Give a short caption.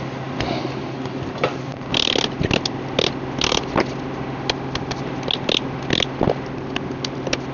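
Steel pick and circlip pliers scraping and clicking on a universal joint's circlip and yoke while the clip is worked out of its groove.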